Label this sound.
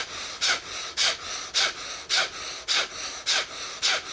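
breathing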